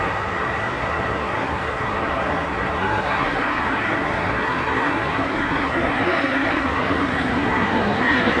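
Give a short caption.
Jet engines of landing airliners passing low overhead one after the other. The first, an Airbus A320, moves away with its engine tones dropping in pitch.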